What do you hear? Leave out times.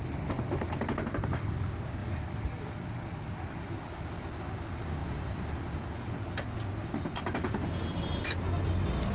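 Metal clinks and short rattles of shock absorber parts and hand tools being handled, in several brief clusters, over steady background traffic noise.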